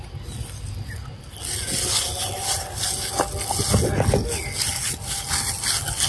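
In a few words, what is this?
squeaks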